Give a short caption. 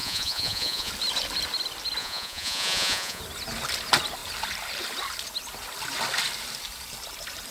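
African elephants drinking at a waterhole: water trickling and splashing from their trunks into the pool.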